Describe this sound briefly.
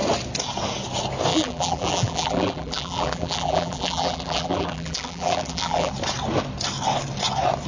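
Thick freezer frost being scooped by hand and bitten and chewed.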